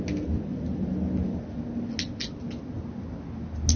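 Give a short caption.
Sunflower seed shells being bitten open and picked apart.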